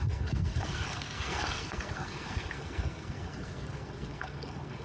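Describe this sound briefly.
Water pouring and splashing out of a plastic bucket of soaked bread as it is drained for groundbait, with wind rumbling on the microphone.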